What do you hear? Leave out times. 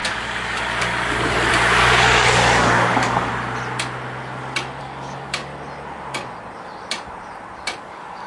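Cars driving off over a level crossing.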